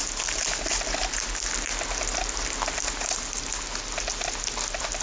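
Two lop-eared rabbits crunching and tearing a crinkly cabbage leaf, a fast, irregular patter of chewing clicks with a few louder snaps as bits are bitten off.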